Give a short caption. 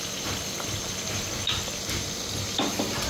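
Sweet flour-and-jaggery tikkis sizzling steadily in a pan.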